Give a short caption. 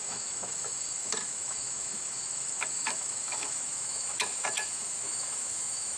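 Steady high-pitched insect chorus, with about nine sharp metallic clicks and clacks scattered through it as the hydraulic hose quick-couplers of the RK24 tractor's front loader are worked and snapped back onto their fittings.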